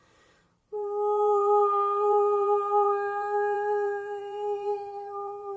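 A woman's voice toning in light language: a short breath, then about half a second in, one long, steady sung note held for about five seconds.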